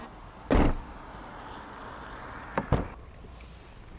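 Audi Q3's tailgate pulled down and slammed shut: one loud, sharp thud a little under a second in. Two softer clicks follow near three seconds.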